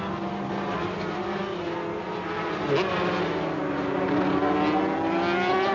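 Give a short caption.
A 250 cc two-stroke Grand Prix racing motorcycle at high revs.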